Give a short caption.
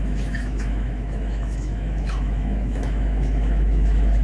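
Close-up eating sounds.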